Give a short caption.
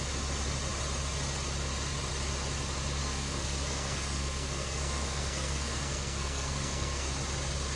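A sailboat's engine running steadily, a constant low drone.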